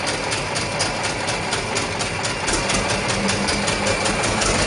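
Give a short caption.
Recorded 1960s tractor engines idling, played back over loudspeakers in a hall: a rapid, even ticking of the running engines.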